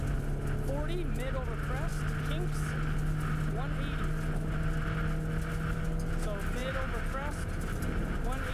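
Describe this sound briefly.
Subaru Impreza WRX STI rally car's turbocharged flat-four engine running hard at a steady pitch for most of the stretch.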